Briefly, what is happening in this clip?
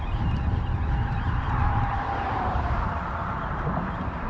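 Road traffic passing on the bridge.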